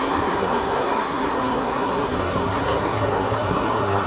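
Mercedes-Benz Sprinter City minibus standing at a stop with its diesel engine idling, a steady mechanical hum with a constant whine over it. A deeper hum comes in a little past halfway.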